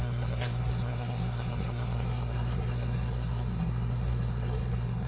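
Heavy wrecker's diesel engine idling steadily close by.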